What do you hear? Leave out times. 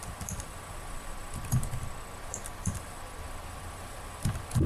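Typing on a computer keyboard.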